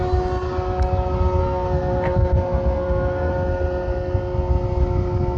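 Electric motor and propeller of an RC Mustang warbird (E-flite 525kv motor) whining steadily in flight, with wind rumbling on the microphone.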